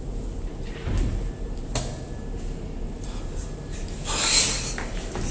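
Small handling sounds of over-the-board blitz chess in a quiet room: a sharp click about one and a half seconds in, and a short sliding, scraping sound near the end, as pieces are set down and moved.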